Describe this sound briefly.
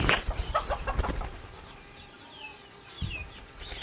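Flock of rose-ringed parakeets flapping their wings as they fly about and land, with many short, sharp chirps and squawks throughout and a few loud thumps.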